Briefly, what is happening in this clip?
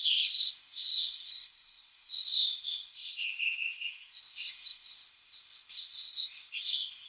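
Several songbirds singing at once, a continuous tangle of high, quickly changing chirps and phrases.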